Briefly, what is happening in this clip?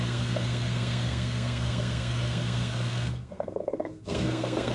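LG Twin Wash Mini pedestal washer in its wash cycle.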